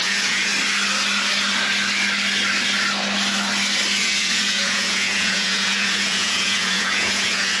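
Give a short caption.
Water spraying from a bathing hose onto a dog in a grooming tub, a steady hiss over a constant machine hum.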